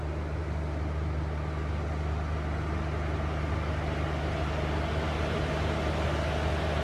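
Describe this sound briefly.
WAP-4 electric locomotive and its express passenger coaches passing at speed.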